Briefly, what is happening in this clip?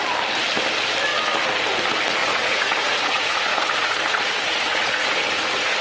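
Whole fish deep-frying in hot oil in a wok: a steady sizzle with fine crackling as the oil bubbles hard around the fish.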